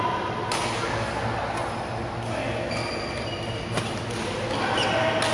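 Badminton rackets striking a shuttlecock during a doubles rally: a sharp crack every second or so, echoing in a large sports hall over a steady low hum.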